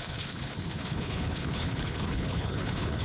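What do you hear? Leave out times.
Thick turbot steak brushed with clarified butter sizzling steadily on a ribbed electric grill plate, over a steady low hum. A few brief knocks.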